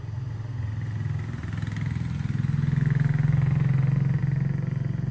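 A motor vehicle's engine passing unseen, growing louder to a peak about three to four seconds in and then fading.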